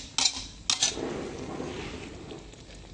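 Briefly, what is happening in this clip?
Metal spatula stirring and scraping bee larvae and sour bamboo shoots in a metal wok.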